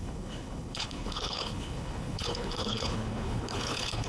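Rotary telephone dial being turned and clicking back, digit after digit, in short clicking runs about a second apart.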